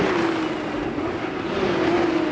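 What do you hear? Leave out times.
Porsche 911 GT3 Cup (992) race cars with flat-six engines passing one after another at speed, about four of them, each engine note falling in pitch as it goes by. A steady engine drone from other cars on the circuit carries on between the passes.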